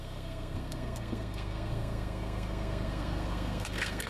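Car engine running steadily as the car creeps forward at low speed. Near the end come several sharp cracks and snaps as the tyre rolls over and crushes plastic toy soldiers.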